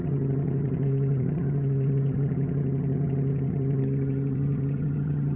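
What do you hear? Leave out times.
Forklift engine running steadily under load as it lifts a heavy boat hull.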